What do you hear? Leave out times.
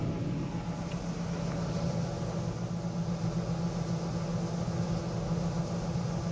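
Combine harvester running steadily, heard from inside the cab, with a steady engine hum.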